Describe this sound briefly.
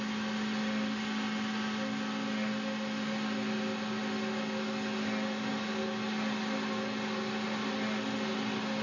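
CNC router milling wood: a steady machine hum with one constant tone while the spindle's bit cuts a carved profile into a board.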